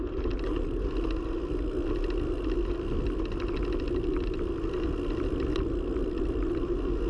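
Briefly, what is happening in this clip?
Steady wind noise on the microphone of a camera riding a mountain bike fast down an asphalt road, with tyre and road rumble and scattered clicks and rattles from bumps in the surface.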